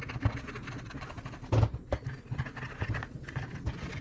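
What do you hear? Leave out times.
A thin metal tool scraping and picking at caked dust and oil grime inside the housing of a Hilti TE 7-C rotary hammer, giving irregular scratches and clicks.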